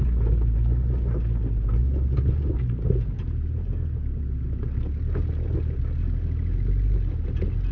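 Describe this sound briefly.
An off-road vehicle's engine running under load as it climbs a steep, loose rocky slope, heard as a steady deep rumble with scattered short knocks.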